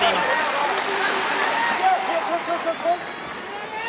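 Voice-dominated: a man talking over steady arena crowd noise, with no distinct non-speech event standing out.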